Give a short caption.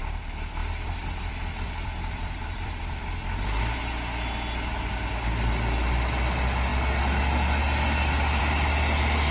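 Diesel engines of an HMT 652 tractor and a JCB 3DX backhoe loader idling.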